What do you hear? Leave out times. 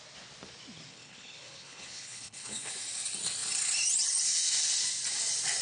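Off-road RC buggy running on a dirt track.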